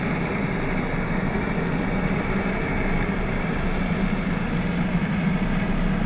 Underwater recording using 2 hydrophones. Vessels of different sizes
Zuid-Holland, Nederland, April 2021